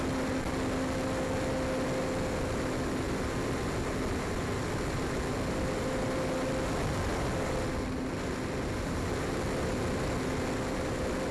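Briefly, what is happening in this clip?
RC airplane's electric motor and propeller running at steady speed, a constant hum under loud wind rush on the onboard microphone.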